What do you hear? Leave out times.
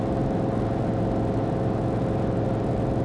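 Cirrus SR22's piston engine and propeller running at steady climb power, heard from inside the cabin as an even, unchanging drone.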